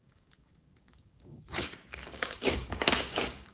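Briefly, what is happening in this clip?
Hands kneading and squeezing a large mass of thick glitter slime, making dense runs of small wet pops and clicks.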